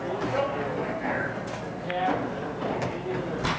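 Indistinct chatter of a bar crowd, with a few sharp clicks of pool balls: the cue striking the cue ball and balls knocking together, the loudest click near the end.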